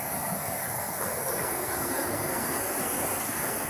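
Muddy flash-flood water rushing down a channel after a heavy downpour: a loud, steady rush.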